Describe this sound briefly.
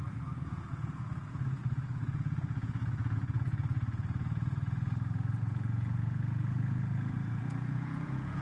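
KTM 390 Duke's single-cylinder engine running steadily under way.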